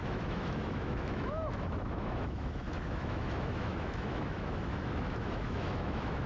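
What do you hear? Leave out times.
Loud, steady wind noise on the microphone while riding an electric dirt bike over a rough gravel trail, with tyres crunching over stones and scattered small knocks from the bumps.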